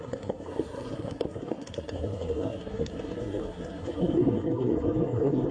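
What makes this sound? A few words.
scuba bubbles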